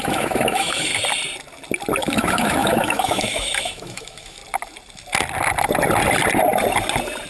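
Underwater water noise picked up through a diver's camera housing: muffled rushing and gurgling that swells and fades several times, with one sharp click about five seconds in.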